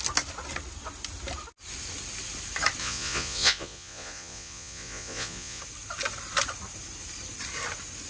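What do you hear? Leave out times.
Chickens clucking over short pops and crackles from a wood and charcoal cooking fire. The background changes abruptly a few times.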